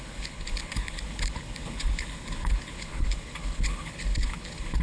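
Walking footsteps on dry dirt, a thud about every half second, over a low wind rumble on the microphone.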